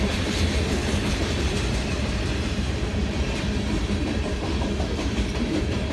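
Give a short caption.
Freight cars of a passing manifest train, steel wheels rolling steadily over the rails at speed.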